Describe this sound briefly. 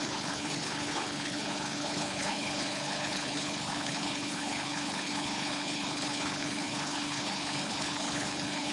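Victa Ambassador lawn mower's four-stroke Kirby-Lauson engine running steadily at an even speed.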